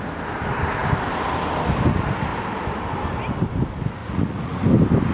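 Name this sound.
wind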